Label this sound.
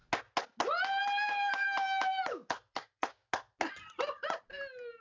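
clapping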